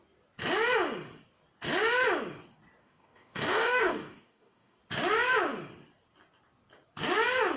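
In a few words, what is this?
impact wrench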